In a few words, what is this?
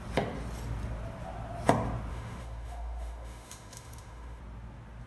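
knife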